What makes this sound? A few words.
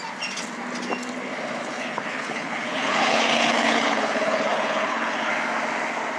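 car traffic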